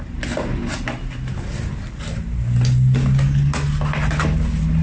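A cardboard box being opened and handled: scattered crinkles, taps and rustles of the flaps and the plastic-wrapped parts. Under them runs a low hum that grows louder about halfway through.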